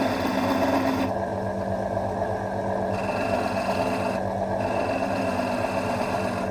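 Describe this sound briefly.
Small electric motor running steadily, spinning a walnut pen blank on a mandrel, while a hand-held turning tool scrapes the wood down toward the bushes. The cutting sound drops away and comes back several times as the tool is lifted and set back on the blank.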